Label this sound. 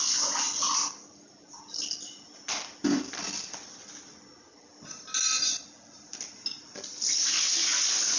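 running water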